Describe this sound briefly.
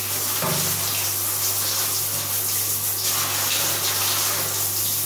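Handheld shower sprayer running, spraying water over a small dog and the tiled floor, under a steady low hum.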